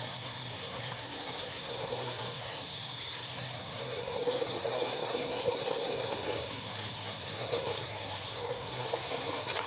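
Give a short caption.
Garden-hose water rushing through the water jacket of a 1937 Ford flathead V8 block and pouring out into a plastic bin, flushing out rust and deposits.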